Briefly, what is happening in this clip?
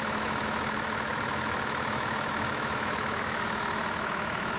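25 kVA Kirloskar Koel Green diesel generator set running at a steady speed, with an even, unchanging engine drone.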